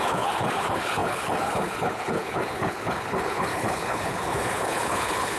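Steam train approaching: a steam locomotive working with a run of even beats, about three to four a second, that fade out about three and a half seconds in, leaving a steady hiss.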